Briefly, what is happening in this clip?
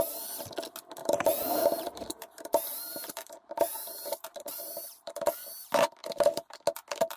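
Electric screwdriver backing long screws out of a Bosch rear-carrier e-bike battery's plastic case. Its motor whirs in repeated short runs, with many sharp clicks in between.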